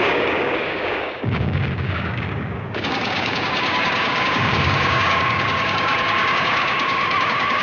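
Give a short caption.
Anti-aircraft gunfire.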